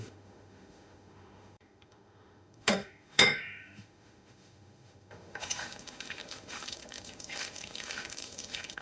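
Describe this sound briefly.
A run of kitchen sounds: sauce poured in short streams from bottles onto raw beef in a glass bowl, with clinks of glass and utensils.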